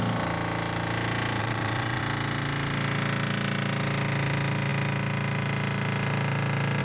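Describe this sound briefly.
Long-barrel pneumatic air hammer fitted with a slotted panel cutter, chiselling through the sheet-metal trunk floor.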